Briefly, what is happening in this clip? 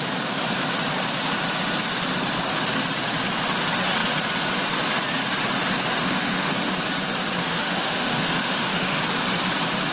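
Royal Navy Sea King search-and-rescue helicopter running its turbine engines on the ground: a steady, unbroken rush with a faint high whine over it. This is a ground engine run to test the No. 2 engine after its repair.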